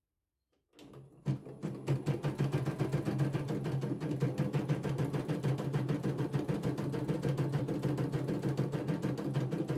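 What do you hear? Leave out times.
Two short beeps from the control panel of a CNY E900 computerized embroidery machine.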